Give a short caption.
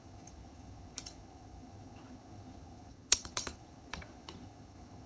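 Several short clusters of small, sharp plastic-and-metal clicks as tactile push-button switches are handled and pressed into place on a circuit board.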